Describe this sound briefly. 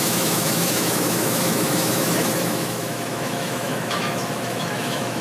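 Seasoned sea bass fillet searing in a very hot pan of canola oil.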